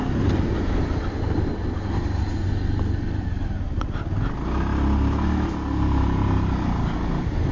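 Bajaj Pulsar 150's single-cylinder engine running as the motorcycle is ridden at low speed, its note swelling briefly about halfway through.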